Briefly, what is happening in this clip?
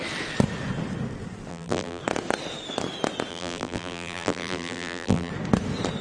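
Mascletà: a dense, unbroken barrage of firecracker bangs.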